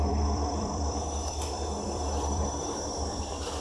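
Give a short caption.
Steady high-pitched drone of crickets or other insects.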